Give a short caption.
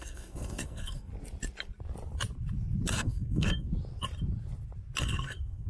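Rose quartz stones clicking and clinking against each other as they are handled, in quick, irregular sharp knocks, over a low rumble.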